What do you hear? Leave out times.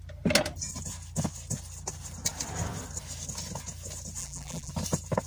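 Hand mixing and squishing wet seeded bread dough in a stainless steel bowl: irregular squelches and small taps against the bowl's metal side.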